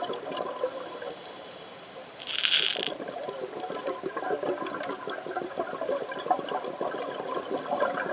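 Underwater sound of a diver's scuba regulator: two short, loud hissing breaths about six seconds apart, over a steady underwater crackle and bubbling.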